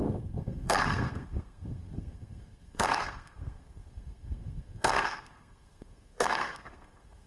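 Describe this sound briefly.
Smith & Wesson Model 422 .22 LR blowback semi-automatic pistol firing nine single shots.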